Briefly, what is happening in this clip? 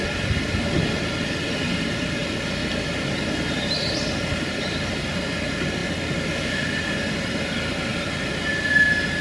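JR Central 313 series electric train pulling out of a station.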